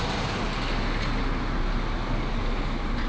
滿州門市, Manzhou Township - In front of the convenience store
In front of the convenience store, Bird sound, In the town center, Traffic sound